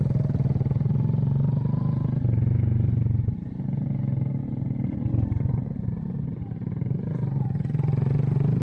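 Motorcycle engine running close by with a steady low hum. It drops back about three and a half seconds in and picks up again a few seconds later.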